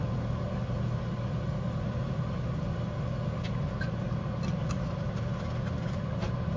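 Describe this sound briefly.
Oil sizzling steadily as small squares of food deep-fry in a saucepan, with scattered small pops and clicks, over a steady low hum.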